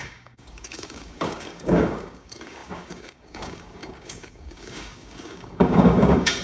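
Scattered clinks and clatter of hand tools being handled on a concrete garage floor, with a louder burst of handling noise about one and a half seconds in and a longer, louder one about five and a half seconds in.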